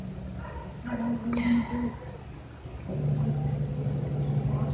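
Crickets trilling in a steady high-pitched chorus, with a faint low hum coming in about three seconds in.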